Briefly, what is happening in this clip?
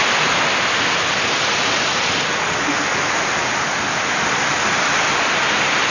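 Heavy typhoon rain pouring down steadily, a loud even hiss of rain on the street and roofs.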